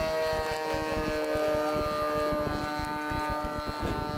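RC model airplane engine heard in flight, its note sliding slowly lower in pitch and fading as the plane moves away. Wind buffets the microphone throughout.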